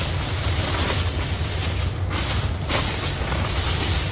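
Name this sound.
aluminium foil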